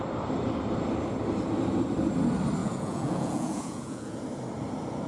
Sound effects > Vehicles
Plane Flying Overhead
The sound of N265AK, a Boeing 737-900 operating as Alaska Airlines flight 1296, passing over the Laurel Airport Parking Garage upon landing at the San Diego International Airport on October 3rd, 2025. The sound comes from a video I recorded on my Panasonic HC-V180K camcorder.